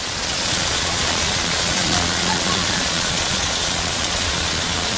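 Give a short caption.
Small hail falling steadily onto lawn and garden beds.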